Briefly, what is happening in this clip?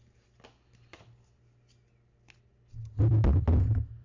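Light clicks and taps of cards being handled.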